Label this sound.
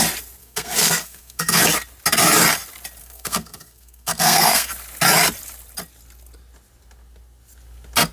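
frost scraping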